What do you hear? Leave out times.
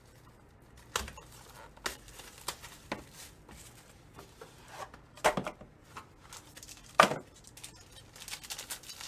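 A trading-card box of cardboard and foil being torn open by hand: a series of sharp rips.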